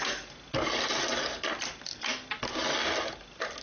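Paper-craft handling sounds: two rasping, scraping strokes about a second each, with sharp clicks between and around them, as a card is worked against a cutting mat with a handheld craft tool.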